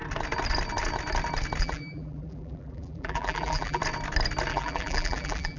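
Jelly beans clattering down a tube into a glass jar: two bursts of rapid, irregular clinks on glass, each about two seconds long, with a short gap about two seconds in.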